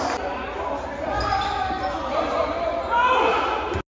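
A basketball being dribbled on a hardwood gym floor, with players' and spectators' voices ringing in the hall and a louder burst of voices a little after three seconds in. The sound cuts off abruptly at the end.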